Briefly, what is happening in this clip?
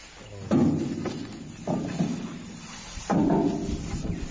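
A quick run of sharp metal clinks and knocks.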